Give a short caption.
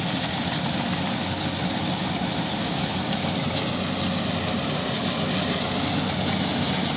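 Kubota rice combine harvester's diesel engine and threshing machinery running steadily while it cuts and threshes rice, with slight shifts in engine pitch a couple of times.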